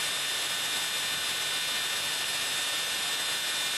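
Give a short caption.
Steady electrical mains hum with a constant hiss: background recording noise, with no distinct taps or other events.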